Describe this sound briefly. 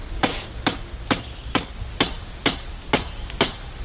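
Hammer striking the top of a thin metal rod again and again, driving it into the ground as the grounding rod for a solar electric-fence energizer.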